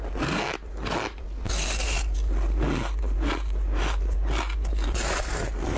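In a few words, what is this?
ice eating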